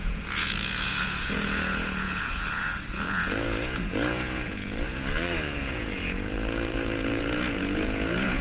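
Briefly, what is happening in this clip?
Motocross dirt bike engine revving up and down as the rider works the throttle around the track, over steady wind rush on the bike-mounted camera microphone. A few sharp knocks come from the bike landing on bumps.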